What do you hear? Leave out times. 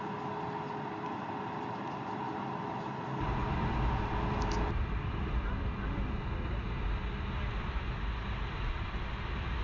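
Airbus A220 taxiing on its Pratt & Whitney PW1500G geared turbofans, a steady rumble with a deep low end.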